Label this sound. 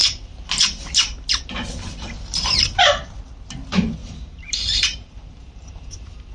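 parrot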